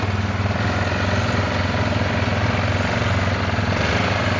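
Yamaha ATV engine running steadily as the quad is eased forward onto the trail.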